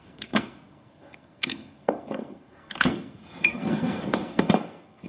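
Metal clanks and knocks as a scissor pipe bender is opened, its aluminium guide bar set down on a wooden bench and a freshly bent copper pipe lifted out. A series of separate knocks comes first, then a longer scraping rattle about two-thirds of the way through.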